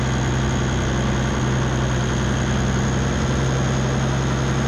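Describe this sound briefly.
Farm tractor engines running steadily, in several cut-together shots, with the engine note changing abruptly at each cut.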